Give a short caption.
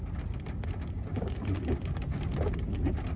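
Heavy rain falling on a moving car, a dense patter of drops over the steady low rumble of the car driving. A few brief squeaks stand out.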